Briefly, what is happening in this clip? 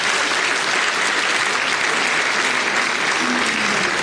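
Audience applauding.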